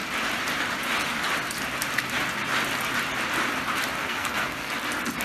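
Heavy rain falling steadily on flooded, puddled ground: an even hiss of rain with fine patter.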